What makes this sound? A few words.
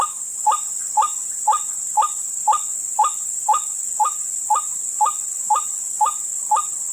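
waterhen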